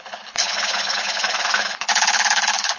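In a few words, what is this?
table saw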